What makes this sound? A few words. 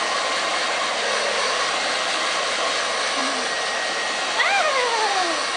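hair dryer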